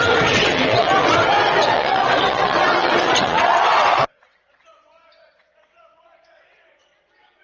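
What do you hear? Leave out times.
Basketball game sound in a reverberant gym: many crowd voices and the noise of play, with the ball bouncing on the court.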